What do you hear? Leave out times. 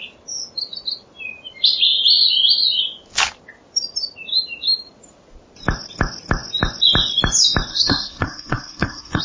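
Small birds chirping.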